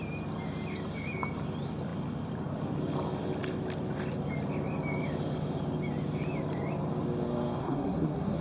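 Outdoor lakeside ambience: steady wind and rippling water, with small birds chirping in short warbling phrases again and again over a steady low hum.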